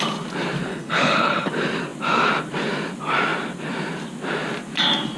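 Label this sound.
breathing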